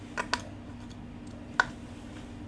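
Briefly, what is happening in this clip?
Small sharp clicks and taps of a screwdriver and nut driver on small screws and nuts in the steel backplate of an IBM Model M keyboard, as the fasteners are tightened.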